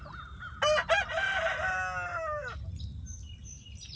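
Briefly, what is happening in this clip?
Small birds chirping over and over.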